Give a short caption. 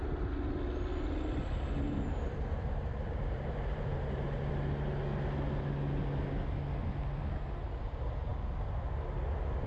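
Steady highway-speed vehicle noise: engine and road rumble from a Peterbilt 389 semi truck cruising close by, with engine tones that shift up and down in pitch now and then.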